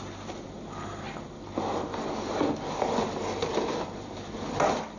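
Rustling and crinkling of a full vacuum dust bag being handled and lifted out of a plastic vacuum tub, with a single sharp knock near the end.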